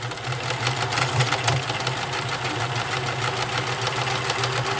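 Vintage all-metal Nelco convertible free-arm sewing machine running, sewing a scallop stitch: a steady motor hum with rapid ticking from the needle strokes, picking up speed over the first second.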